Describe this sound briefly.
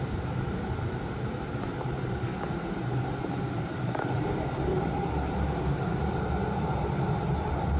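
Glass passenger elevator running.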